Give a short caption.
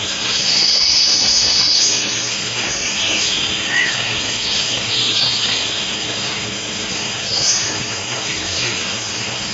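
Small birds chirping and twittering over a steady outdoor hiss.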